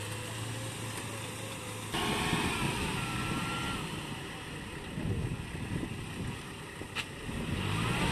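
Off-road vehicle engine running steadily; about one and a half seconds in it cuts to a Toyota Land Cruiser 70 on big mud tyres under load in deep mud, its engine revving up and down as it pushes through, with a short sharp click in the middle.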